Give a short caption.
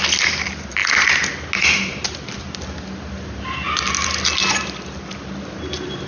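Slime being scraped out of thin plastic containers with a metal spatula.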